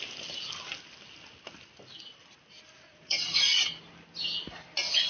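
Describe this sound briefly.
Metal utensil clinking and scraping against a cooking pot as a cooked curry is taken off the stove and dished out. A few light clinks come early.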